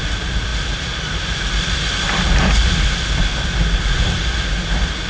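Strong gusty wind from an approaching hurricane, rumbling on the microphone over a steady hiss of wind and rain, with a stronger gust about two and a half seconds in.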